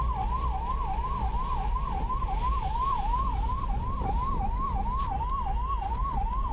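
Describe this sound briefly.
Ambulance siren sounding steadily in a fast yelp.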